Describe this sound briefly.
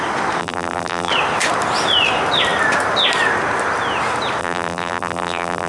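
Northern cardinal singing.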